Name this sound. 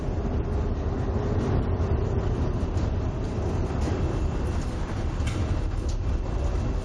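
storm wind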